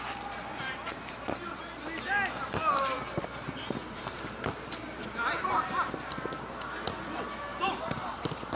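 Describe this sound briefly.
Outdoor amateur football match.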